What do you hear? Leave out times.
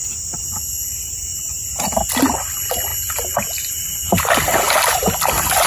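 Machete striking a green bamboo tube.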